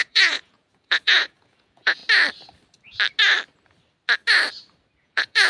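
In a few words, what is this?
bird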